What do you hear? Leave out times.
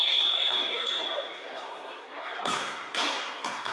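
Volleyball rally in a large echoing gym: several sharp slaps of the ball being hit, over players' voices.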